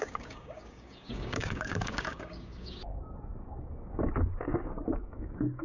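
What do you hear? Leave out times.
Outdoor street ambience with birds chirping.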